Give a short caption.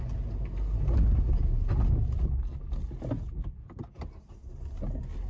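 Hyundai i20 hatchback labouring up a steep, rough mountain climb: a loud, steady low engine and road rumble with scattered knocks.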